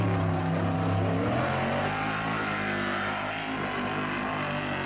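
Mega truck's engine running hard at high revs as it drives through the mud, its pitch holding fairly steady and easing a little about two seconds in.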